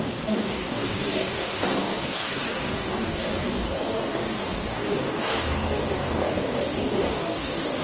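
1904 two-cylinder Woolf compound beam pumping engine running slowly. A steady mechanical rumble comes from its motion and valve gear, with a rush of steam hiss swelling roughly every three seconds.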